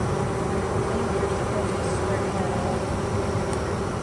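Steady buzzing of a colony of European-descended (non-Africanized) honeybees swarming over the top bars and comb of an open hive super.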